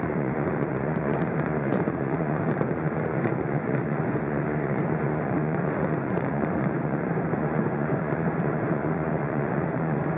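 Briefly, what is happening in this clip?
Steady roar of a Boeing 777-300ER's GE90-115B engines and airflow, heard from inside the passenger cabin during the low final approach.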